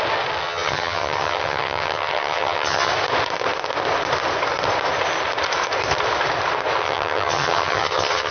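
Fireworks crackling and popping without a break, many small reports overlapping, with frequent sharper pops scattered through.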